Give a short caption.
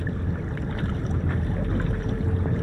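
A small wooden outrigger boat under way on open water: a steady low rumble, with wind and water noise.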